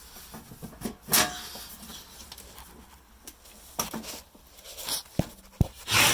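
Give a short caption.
Sheet-metal top cover of a UPS being slid and lifted off its chassis: several short scraping swishes.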